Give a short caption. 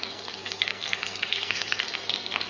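Hot oil sizzling in a frying pan with many small crackling pops as mince-stuffed long red chillies are laid in to fry.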